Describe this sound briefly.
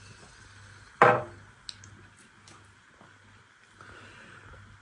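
A man burping.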